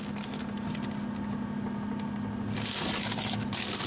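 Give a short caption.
Thin wrapping crinkling and rustling as sunglasses are lifted out of it and handled.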